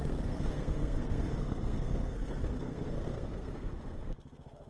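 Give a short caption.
Motorcycle riding noise, dense and loudest at the low end.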